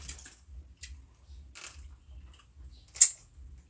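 Lychees being peeled by hand and eaten: irregular crackling of the thin shells and wet chewing and lip smacks, with one sharper, louder smack about three seconds in. A steady low hum runs underneath.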